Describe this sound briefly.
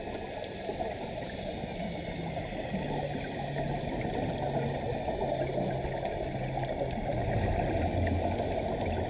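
Underwater sound picked up through a GoPro's sealed housing: a steady, muffled rush of water noise with the gurgle of scuba divers' exhaust bubbles.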